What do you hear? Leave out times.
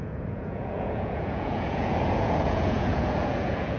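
Road traffic noise.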